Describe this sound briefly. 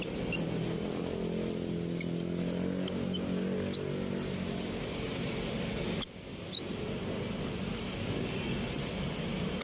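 Road traffic: vehicle engines running and passing, with a steady hum, and horn toots.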